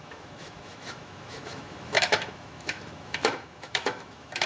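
Scattered sharp clicks and small knocks, several in the second half, as a distributor cap is pressed and worked onto a Chevrolet 305 V8's distributor and will not quite seat.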